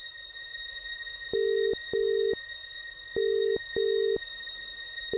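Telephone ringback tone over a mobile phone as an outgoing call rings: short double beeps repeating about every two seconds, starting about one and a half seconds in, over a steady high-pitched hum.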